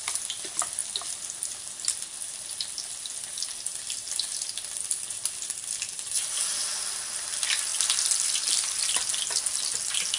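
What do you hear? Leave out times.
Prawn fritter batter deep-frying in hot oil in a wok, a steady sizzle scattered with small crackles.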